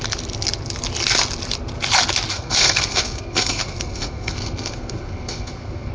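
Foil wrapper of a Panini Select football card pack being torn open and pulled off the cards: a run of crisp rustles and tears for about four seconds, then it quiets.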